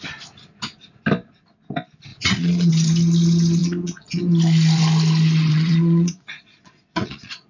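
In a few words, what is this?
water pump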